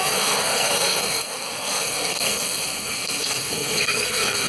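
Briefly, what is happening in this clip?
Coconut water pouring from an opened green coconut into an empty aluminium pot, a steady splashing stream. It begins just after a single sharp knock.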